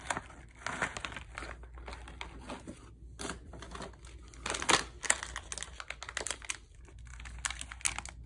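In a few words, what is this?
snack wrapper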